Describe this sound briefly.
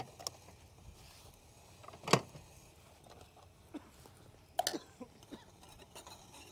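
Several sharp knocks and clinks of cups and a pot being handled while making coffee.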